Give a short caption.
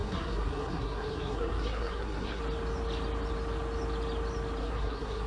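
Small birds chirping over a low outdoor rumble.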